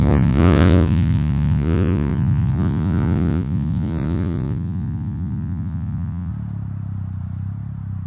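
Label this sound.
motorcycle engine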